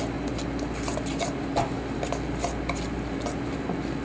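Metal spoon stirring a thick ricotta cheese and herb filling in a stainless steel mixing bowl, with irregular clinks and scrapes of the spoon against the bowl.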